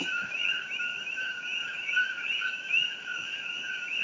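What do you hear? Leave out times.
Chorus of many coqui frogs calling over one another: a dense, unbroken stream of two-note "co-qui" calls.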